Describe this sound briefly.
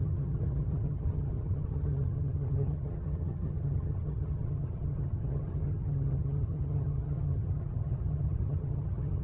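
Steady low rumble of a car being driven: engine and road noise with no change in pace.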